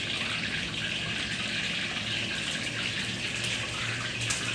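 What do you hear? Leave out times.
Tadka of hot oil and spices sizzling for a pot of kadhi, a steady hiss that gradually dies down.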